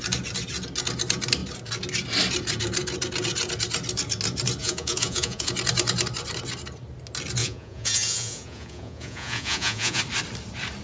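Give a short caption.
Rapid rubbing and scraping strokes on a refrigerator's metal tubing, coming in bouts.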